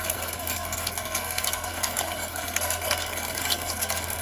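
Steady rain falling, with scattered small drip ticks, over a constant low mechanical hum.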